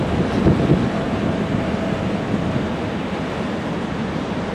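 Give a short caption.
A train rolling through the station.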